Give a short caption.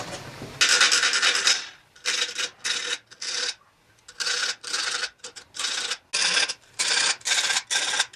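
Hand file sharpening the steel teeth of a hand saw clamped in a vise.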